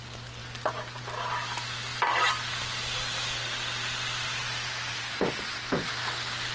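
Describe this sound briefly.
Thinly sliced New York strip steak sizzling steadily on a Blackstone flat-top griddle.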